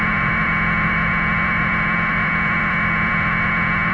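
Steady hiss of static with a low hum under it, from a live broadcast audio feed. The hiss cuts in suddenly at the start and holds level throughout.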